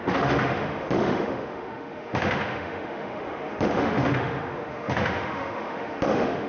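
Aerial fireworks shells bursting: about eight sharp bangs at uneven intervals of half a second to a second and a half, each trailing off in a rolling echo.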